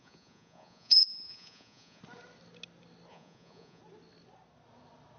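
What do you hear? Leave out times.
Crickets chirping in a steady high trill.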